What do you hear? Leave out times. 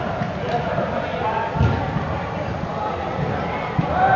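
Players' shouts and calls during a small-sided football match in a large indoor sports hall, with scattered thuds of the ball being kicked and bouncing on artificial turf.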